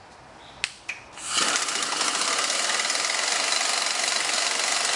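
Air impact gun hammering steadily, starting about one and a half seconds in. It is driving a puller that draws the inner sleeve of a worn front control arm bushing off a BMW E46's control arm. A single sharp click comes just before it starts.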